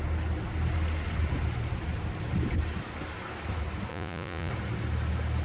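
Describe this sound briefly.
A boat motor running steadily at low speed, with wind gusting on the microphone.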